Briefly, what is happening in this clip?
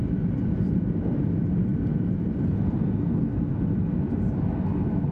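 Cabin running noise of a 200 series Shinkansen car at speed: a steady low rumble with a faint constant whine above it.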